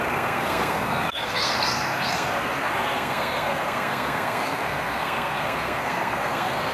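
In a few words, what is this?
bird chirps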